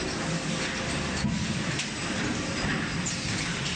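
Steady loud din of forging-shop machinery around a hydraulic die forging hammer, with a few sharp metallic knocks about one and a half and two seconds in.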